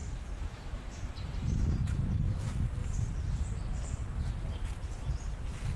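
Outdoor ambience: a low, uneven rumble, strongest for a second or so from about one and a half seconds in, with scattered short high-pitched chirps over it.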